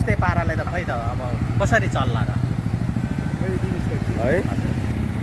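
A motorcycle engine running as a steady low drone of street traffic, under a man talking.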